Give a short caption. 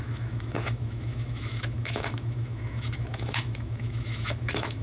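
Paper journaling cards handled and flipped through by hand: faint rustling of card stock with a few sharp clicks and snaps spread irregularly, over a low steady hum.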